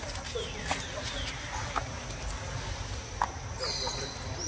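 Young macaques scrambling on a hanging rubber tyre swing: faint scattered knocks and rustles, the sharpest just before three and a half seconds in, over a steady low rumble, with two short high chirps in the second half.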